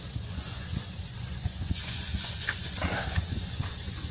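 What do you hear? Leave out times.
Marinated chicken sizzling over charcoal on a small steel grill: a steady hiss with scattered faint crackles, the hiss turning brighter and dropping back in sudden steps.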